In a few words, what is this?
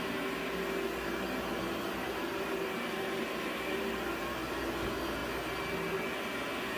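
vacuum cleaner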